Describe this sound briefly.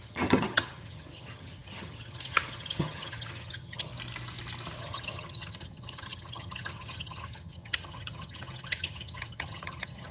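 Red engine coolant draining from the radiator drain of a 6.4 Hemi Chrysler 300 SRT8, pouring in a thin steady stream into a plastic storage bin and splashing in the liquid already collected. A low steady hum runs underneath, and there are a few sharp ticks.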